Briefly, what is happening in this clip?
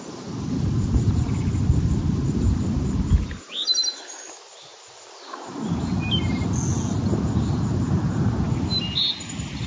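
Birds chirping now and then in short high calls over a low, unsteady rumble that comes and goes in stretches.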